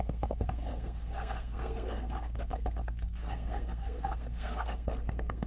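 Quick, irregular tapping and scratching on a scalp scrub's jar and packaging, the taps coming in fast clusters with scratchy rustling between them and one sharper tap near the end.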